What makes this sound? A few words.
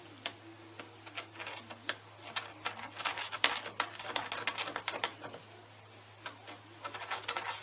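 furnace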